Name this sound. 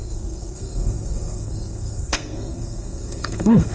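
cricket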